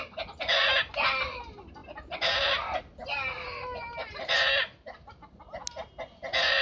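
Chickens and roosters clucking and squawking: a series of loud, harsh calls with short pauses between them.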